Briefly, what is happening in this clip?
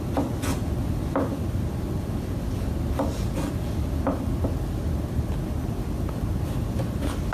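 Knife cutting a carrot on a plastic cutting board.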